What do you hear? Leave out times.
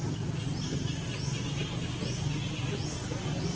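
Outdoor ambience.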